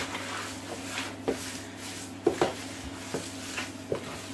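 Gloved hands kneading wet minced-pork chorizo mix in a plastic tub: irregular soft squelches and knocks, about half a dozen spread through, over a steady low background hum.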